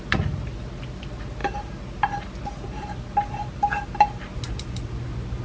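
Utensils and a frying pan clinking and tapping against a ceramic plate while pasta is served: a series of sharp, irregular clinks, several leaving a short ringing tone.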